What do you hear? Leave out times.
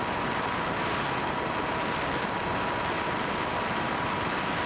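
Motor and propeller of an FPV flying wing in flight, a steady whine over loud wind rush on the onboard camera's microphone.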